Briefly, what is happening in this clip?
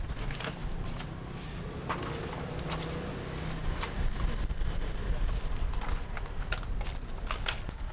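Clear plastic clamshell food boxes crackling and clicking in irregular bursts as they are handled and closed, over a steady low rumble.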